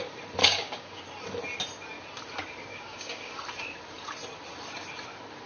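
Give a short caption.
Metal spoon clinking and scraping against a stainless steel pot while stirring spiced mint water.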